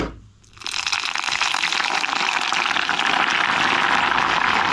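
Hot oil poured into a bowl of crumbled tandoor-baked bread, sizzling and crackling steadily as it soaks into the crumbs, starting about a second in.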